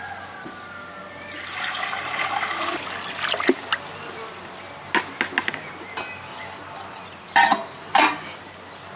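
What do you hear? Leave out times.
Metal clinks and knocks as a stainless-steel samovar is handled, its lid opened and closed and the top crown piece set in place, scattered irregularly.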